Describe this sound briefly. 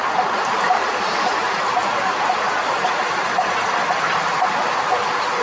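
Short duck calls scattered over a steady background hiss.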